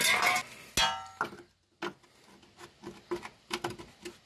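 Steel hand tools clinking, with one sharp ringing clang about a second in, then a few light metallic taps as an open-end spanner is set onto a bolt.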